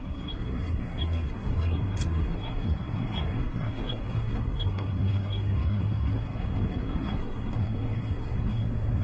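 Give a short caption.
John Deere 7250R tractor's diesel engine running steadily while driving, heard inside the cab.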